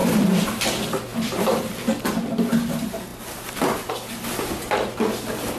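Empty plastic water bottles clattering and crinkling as puppies knock and push them around a cardboard box, with irregular hollow knocks against the cardboard.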